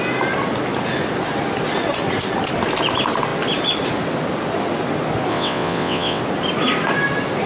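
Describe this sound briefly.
Ducklings peeping: scattered short, high cheeps throughout.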